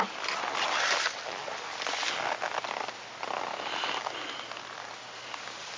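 Handling noise: a sharp knock right at the start, then faint, scattered rustling and light knocks.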